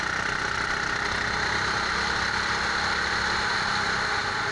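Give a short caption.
Rental go-kart engine running steadily under throttle on a lap.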